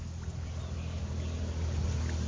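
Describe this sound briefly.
Hands splashing and dabbling in shallow muddy water while feeling for fish, a handful of short sharp splashes over a steady low hum.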